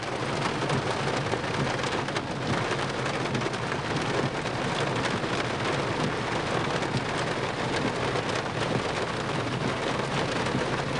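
Heavy rain pouring steadily, drumming on the car it is heard from inside.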